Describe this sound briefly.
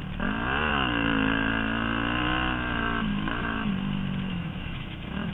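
2002 Yamaha YZ250F's 250 cc four-stroke single-cylinder engine running under way on a dirt trail.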